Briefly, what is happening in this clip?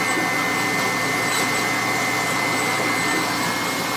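Fuji NXT SMT pick-and-place machine with an H01 placement head running at low speed: a steady whine and air hiss.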